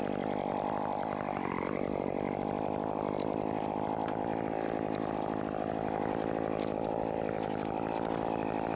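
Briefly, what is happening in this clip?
Chainsaw running continuously at high speed, its pitch sagging briefly now and then and recovering, as when the chain bites into wood.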